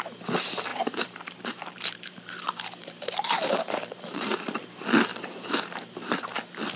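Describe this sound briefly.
Close-up crunching and chewing of crispy fried chicken.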